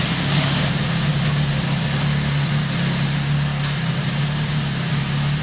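MV Agusta motorcycle engine idling steadily during its final end-of-line check before despatch.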